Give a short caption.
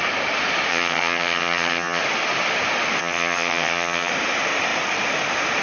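Muddy floodwater from a rain-swollen stream rushing and churning through and past concrete culvert pipes, a steady, even rush of water.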